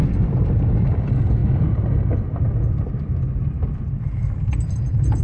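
Car driving slowly on a gravel road, heard from inside the cabin: a steady low rumble of tyres and engine with gravel crunching under the wheels. A few sharp ticks come near the end.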